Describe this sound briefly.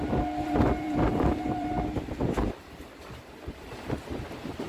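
Electric suburban local train running at speed through a station, its wheels clattering over rail joints and points, with wind on the open window.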